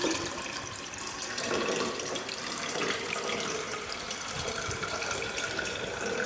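Distilled water poured in a steady stream from a plastic jug into a tall glass sedimentation cylinder holding a soil suspension, filling the cylinder up to the 1000 mL mark for a hydrometer test.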